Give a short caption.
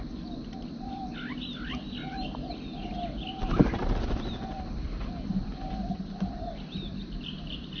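Birds chirping and calling: many short high chirps over a steadily repeated lower call.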